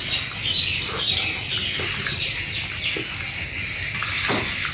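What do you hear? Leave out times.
Close-up eating sounds: scattered small clicks and smacks of chewing and of fingers picking rice off plates, with small birds chirping in the background throughout.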